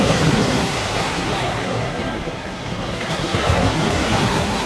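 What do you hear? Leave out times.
Ocean waves.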